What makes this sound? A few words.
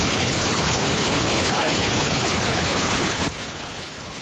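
line static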